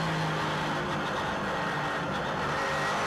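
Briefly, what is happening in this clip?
Race car engine running at full racing effort, heard from the car's own onboard camera. Its pitch climbs through long pulls and drops back several times as the car accelerates along straights and slows for corners.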